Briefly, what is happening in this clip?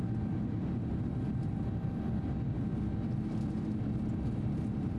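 Steady cabin noise of an Airbus A350-900 in its climb after takeoff: the low drone of its Rolls-Royce Trent XWB engines and the airflow around the fuselage, with a faint steady hum.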